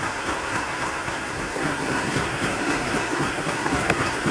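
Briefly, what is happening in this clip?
Nail-making machine running at production speed.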